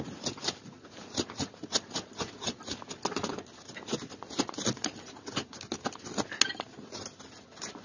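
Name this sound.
carving gouge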